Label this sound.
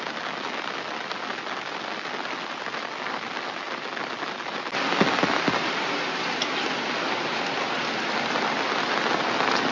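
rain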